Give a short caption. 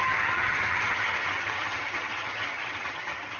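Concert audience applauding as the band's last note stops.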